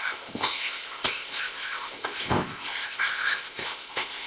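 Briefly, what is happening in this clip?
Chopped peppers and onions sizzling in oil in a stainless steel pot as a spoon stirs them.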